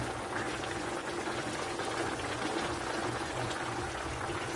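Chicken adobo boiling in its soy sauce and water braising liquid in the pan: a steady bubbling with many small pops that sets in suddenly at the start.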